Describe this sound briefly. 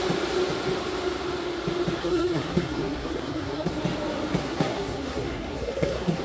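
Moscow Metro trains pulling into the station.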